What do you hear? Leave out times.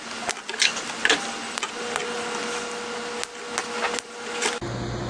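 Small wire cutters snipping the protruding LED leads of a soldered LED matrix one at a time.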